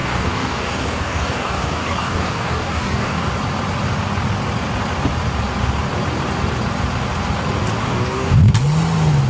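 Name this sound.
car engine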